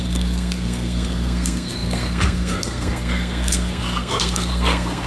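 Puppy's claws ticking and pattering on a hardwood floor with scattered small clicks, over a steady low hum.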